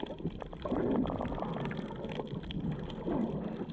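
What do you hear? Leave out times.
Muffled underwater gurgling and rumbling of moving water, heard through a submerged action camera, rising and falling in irregular swells.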